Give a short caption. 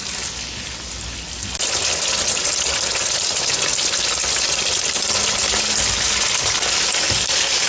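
Sweet and sour sauce sizzling and bubbling in a non-stick wok while vegetables and fried chicken pieces are stirred and tossed through it with a silicone spatula.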